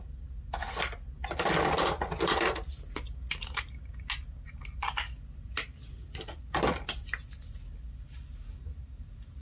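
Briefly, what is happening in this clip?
Close handling sounds.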